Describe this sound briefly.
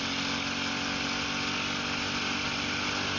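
Briggs & Stratton LO206 single-cylinder four-stroke kart engine under racing load.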